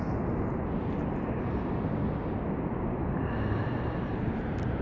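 Steady rushing roar of the Lower Falls of the Yellowstone River, a continuous water noise with no change in level.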